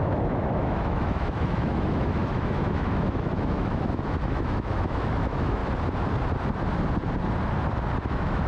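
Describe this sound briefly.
A car driving on an open road, heard as a steady rushing of wind and road noise on the camera microphone.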